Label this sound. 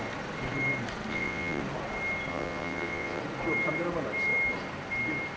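reversing alarm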